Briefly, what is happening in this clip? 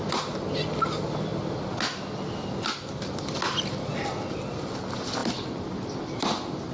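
A bolo machete chopping into a fallen tree trunk.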